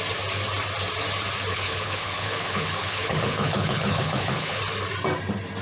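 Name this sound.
frying sauce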